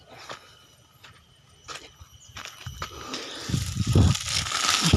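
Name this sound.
rustling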